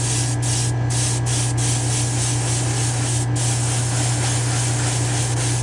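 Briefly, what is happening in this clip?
Airbrush spraying a sealer coat onto a small diecast truck body.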